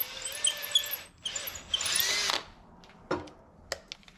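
Power drill running in two short bursts, boring into fiberglass, the second burst rising in pitch as it spins up, then a few light knocks.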